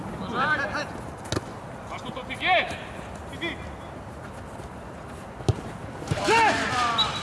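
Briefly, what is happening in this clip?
Football kicked on an artificial-turf pitch: a few sharp, single thuds of the ball.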